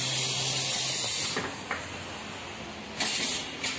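A steady loud hiss with a low hum under it. The hiss drops away for about two seconds in the middle, with a couple of sharp clicks as it does, then comes back.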